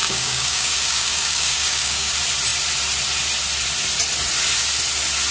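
Turmeric-and-salt-coated prawns sizzling steadily in hot oil in a kadhai over a high flame, just after going into the pan.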